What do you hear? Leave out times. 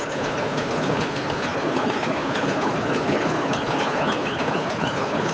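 Birds chirping, a couple of sharp clicks.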